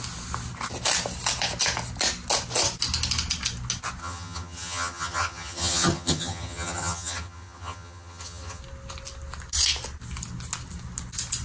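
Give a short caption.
Scissors cutting paper: scattered single snips and quick runs of snips, with quieter handling sounds in between.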